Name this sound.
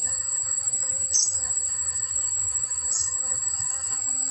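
honeybee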